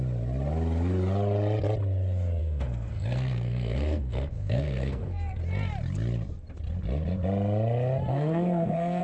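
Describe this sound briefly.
Small off-road 4x4 pickup's engine revving hard and repeatedly, the pitch climbing and dropping again and again as it drives under load over steep dirt mounds.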